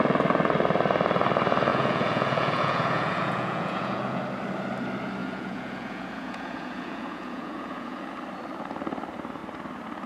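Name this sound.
helicopter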